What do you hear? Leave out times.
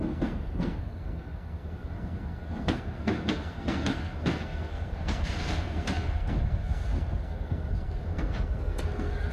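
Diesel freight locomotives passing close by.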